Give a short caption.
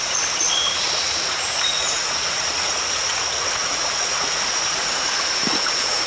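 A shallow river running over riffles, a steady rushing of water, with a thin steady high tone above it and scattered short bird chirps. A faint low hum comes and goes.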